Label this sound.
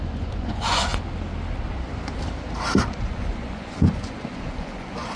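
shovel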